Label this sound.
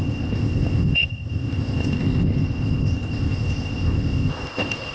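road noise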